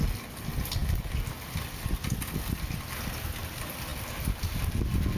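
Storm wind gusting across the microphone: an uneven low rumble that swells and drops with each gust.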